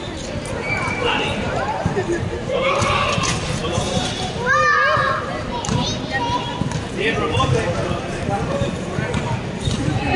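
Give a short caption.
Basketball bouncing on a hard outdoor court during play, with players calling out to each other.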